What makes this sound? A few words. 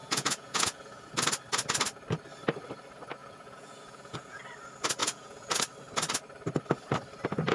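nailing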